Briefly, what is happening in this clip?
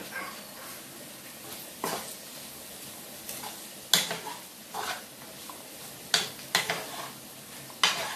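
Wooden spatula scraping chopped bell peppers off a wooden cutting board into a frying pan and stirring them into the frying onions: irregular scrapes and knocks against the pan over a faint steady sizzle.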